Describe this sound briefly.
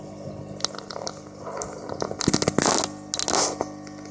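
Aquarium internal filter running with a steady low hum, with water trickling and dripping.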